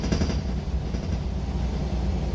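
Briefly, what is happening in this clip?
Interior sound of a Scania L94UB single-deck bus on the move: its rear-mounted 9-litre Scania diesel engine runs steadily under road and tyre noise. Now and then the body gives a short knock or rattle.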